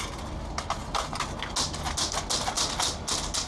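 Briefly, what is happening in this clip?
Airsoft guns firing in rapid bursts: fast runs of sharp clicks, several bursts in a row with short gaps between them.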